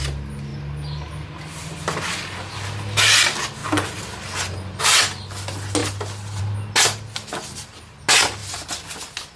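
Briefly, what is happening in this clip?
Bench grinder fitted with MDF wheels running.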